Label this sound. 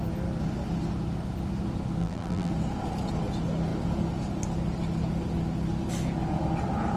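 car engine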